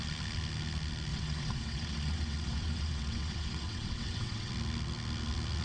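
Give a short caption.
Piper Pacer's piston engine and propeller running at takeoff power, a steady drone with some wind noise.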